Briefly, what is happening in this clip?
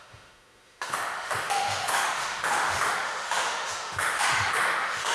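Table tennis ball knocking on bats and table.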